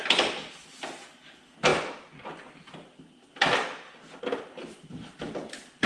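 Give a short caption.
Widebody side skirt and front guard being pushed into place and loosely bolted together by hand: irregular knocks, clunks and scrapes of the body panels, about a dozen over the stretch.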